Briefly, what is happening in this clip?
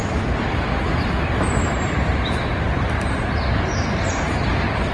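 Outdoor city ambience: a steady low rumble of traffic, with birds chirping in short, high, falling notes scattered throughout.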